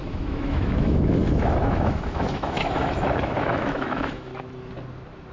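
Mountain bike descending a dirt trail: tyre noise on dirt with the bike rattling over bumps, loud for the first four seconds, then easing off.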